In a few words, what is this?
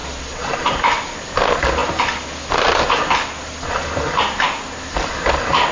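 sewer camera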